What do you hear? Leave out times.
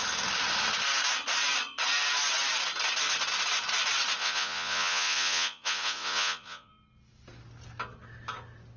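Cordless drill driving a step drill bit through a metal exhaust pipe, enlarging the hole for an O2 sensor bung. After some quieter scraping and clicks.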